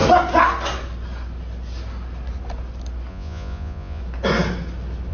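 A person's brief vocal sounds over a low steady hum: a short utterance just after the start and a sigh-like breath about four and a half seconds in.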